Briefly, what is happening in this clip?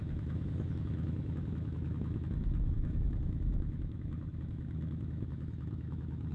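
A 1949 Ford F1 pickup's flathead V8 with Offenhauser heads idling steadily through its dual exhaust, with a low, even rumble and small swells in level.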